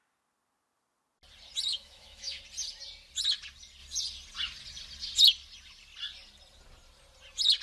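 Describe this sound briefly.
A run of bird recordings.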